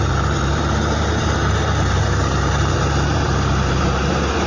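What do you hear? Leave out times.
Kubota M6040SU tractor's four-cylinder diesel engine running steadily under load while it drives a rear rotary tiller through wet paddy mud.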